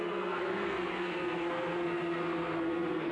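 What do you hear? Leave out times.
A pack of Formula Ford 1600 racing cars running hard, several Ford Kent 1.6-litre four-cylinder engines at high revs overlapping.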